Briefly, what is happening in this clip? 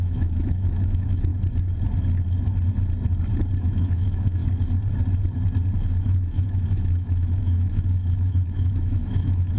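Steady low rumble of wind and road vibration on a bike-mounted GoPro HERO-960 while riding.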